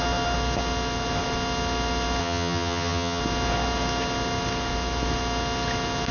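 Low, steady electrical mains hum, with a few faint clicks and one sharper click near the end as the hydraulic cylinder rod eye is turned by hand on its threaded rod.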